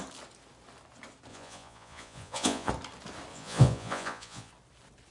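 Handling noise from a nylon load-carrying pack and a rifle being moved about: soft rustling and a few knocks, the loudest a dull thump a little after three and a half seconds in.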